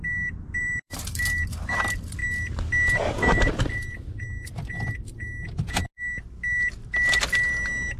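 A 2001 Toyota RAV4's warning chime beeping steadily, about three high beeps a second. Under it, the rustle and clicks of a scan tool's cable being handled and plugged into the car's diagnostic port.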